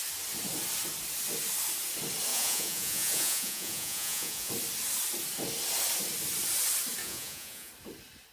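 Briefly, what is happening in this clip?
Locomotive diesel engine being cranked on its starter: a loud hissing rush with a steady run of low chuffing pulses.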